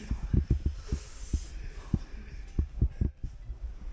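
A run of dull, low thumps, a dozen or so scattered unevenly over a few seconds, such as knocks or rubbing on a microphone or footsteps on a hard floor, with faint talk.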